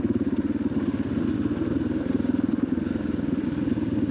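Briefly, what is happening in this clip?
KTM dirt bike's engine running at a steady, low throttle while the bike is ridden along the trail.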